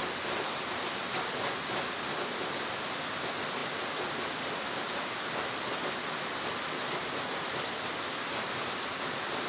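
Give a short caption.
Steady rain falling, an even hiss that neither swells nor breaks.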